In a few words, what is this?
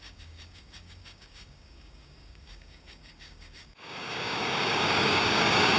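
file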